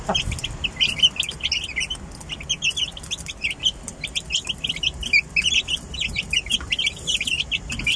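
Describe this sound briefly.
Aseel chicks peeping: a dense, continuous chatter of many short, high chirps.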